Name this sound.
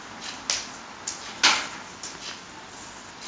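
clicking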